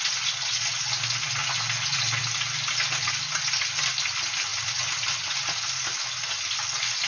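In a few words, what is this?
frying fish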